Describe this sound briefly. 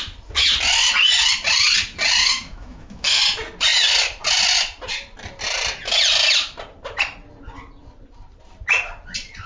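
Budgerigars (pet parakeets) chirping and chattering in quick runs of short, high calls with brief pauses.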